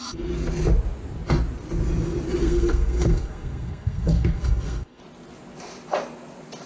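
Band saw running with a steady hum, cut off sharply under half a second in. Then a low rumble with several sharp knocks as work goes on at the bench, ending abruptly, and one more knock in a quieter stretch near the end.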